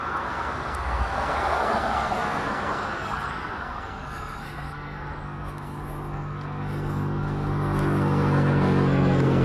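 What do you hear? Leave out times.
Steady outdoor noise of motor traffic.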